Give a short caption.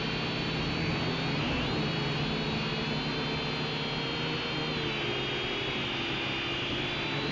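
A small drone's electric motors and propellers whir loudly, heard through its own onboard camera.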